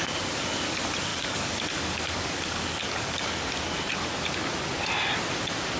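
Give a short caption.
Scattered small clicks and wet smacks of ripe jackfruit bulbs being pulled from the fruit and chewed, irregular and close, over a steady background hiss.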